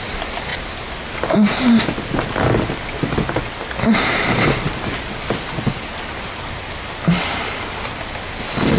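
Steady rain falling, with a few brief, soft voice sounds from a man about one and a half and three and a half seconds in, and a short rustling swell near the end.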